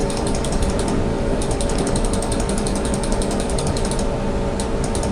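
A computer mouse button clicked rapidly over and over, a fast run of faint clicks with a short pause near the end, stepping a tempo value up one beat per minute at a time.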